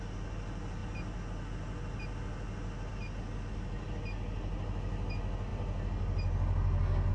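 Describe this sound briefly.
Commercial refrigerator's condensing unit running.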